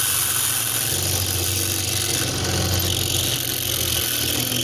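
Benchtop drill press running, its bit cutting into a steel strap backing plate wet with penetrating oil: a steady motor hum under a harsh, high grinding hiss from the bit in the metal. The owner finds this bit does not drill as well as the previous one.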